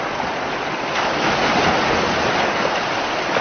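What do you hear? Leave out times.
Ocean surf.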